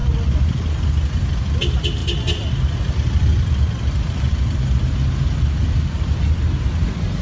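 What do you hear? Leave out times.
Steady low rumble of outdoor street noise.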